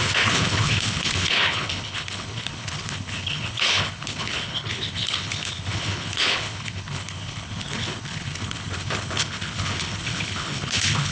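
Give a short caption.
Logs burning in an open wood-burning fireplace: a steady low rush of flame with sharp crackles and pops scattered irregularly throughout.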